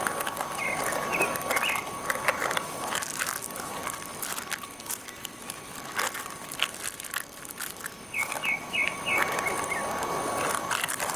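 Plastic wrap crinkling and rustling with small handling clicks as hands press and fold a bread-and-cheese sandwich on a wooden board. Birds chirp briefly about a second in and again about eight seconds in.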